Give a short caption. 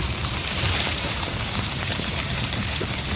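Petrol-fed fire burning chicken in an iron wok: a steady crackling sizzle with a few sharp pops.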